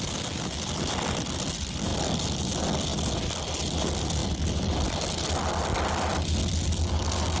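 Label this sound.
torch flame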